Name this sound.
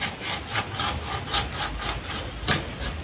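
paintbrush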